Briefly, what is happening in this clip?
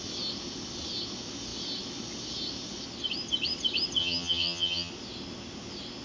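A songbird singing.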